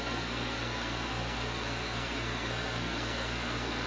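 Heat gun blowing steadily: a low hum that pulses a few times a second under an even hiss. It is heating a saxophone key cup so that the shellac under the pad melts and the pad can seat.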